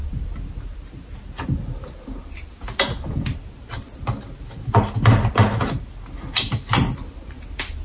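Light clicks and taps of a paintbrush and a plastic watercolour palette against the paint pans and a glass desktop, scattered and irregular, with a cluster of knocks a bit past halfway and two sharper clicks about six and a half seconds in.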